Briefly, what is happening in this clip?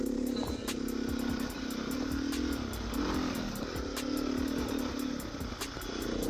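Dirt bike engine running hard, revving up and down continually as the rider works the throttle along the trail, with frequent clattering knocks throughout.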